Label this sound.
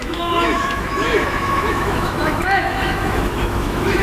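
shouting voices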